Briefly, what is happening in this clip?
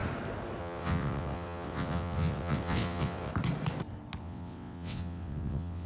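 Basketball slapping against a gym wall and bouncing on the hardwood floor, each sharp hit echoing in the big hall.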